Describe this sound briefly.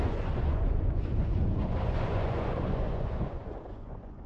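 Wind buffeting the microphone over the rush and scrape of skis on snow during a descent of a steep mogul run, surging and easing with each turn.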